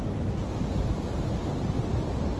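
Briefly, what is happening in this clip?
Ocean surf breaking and washing on the shore, heard through steady wind buffeting the microphone with a heavy, flickering rumble.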